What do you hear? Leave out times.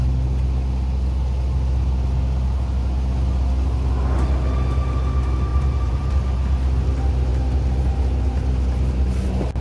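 Single-engine airplane's piston engine and propeller droning steadily in level flight, heard from inside the cockpit.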